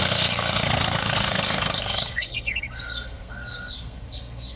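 A motor runs steadily, then cuts off abruptly about two seconds in, giving way to birds chirping in short repeated calls.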